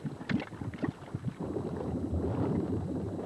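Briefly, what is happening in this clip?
Grey volcanic mud pool boiling.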